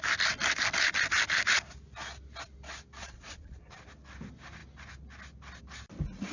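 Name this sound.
paint scraper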